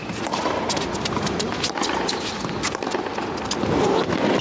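Tennis rally on an indoor hard court: sharp racket-on-ball hits about every second or so. Crowd applause begins to swell near the end.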